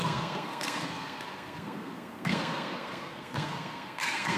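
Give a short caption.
Four-wall handball rally: the small rubber ball struck by gloved hands and smacking off the walls and floor in an irregular series of sharp hits, each one echoing around the enclosed court.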